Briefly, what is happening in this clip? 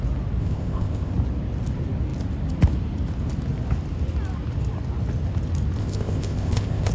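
Youth football being played: faint voices of players and spectators over a steady low rumble.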